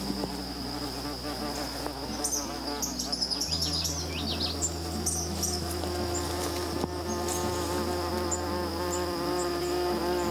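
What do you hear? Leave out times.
Crickets trilling in a steady high-pitched chorus.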